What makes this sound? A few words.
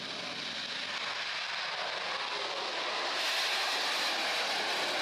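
jet engine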